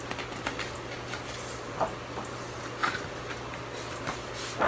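A few soft clicks of paper being handled, then about a second before the end a louder brief rustle as a picture book's page is taken up to be turned, over a low steady hum.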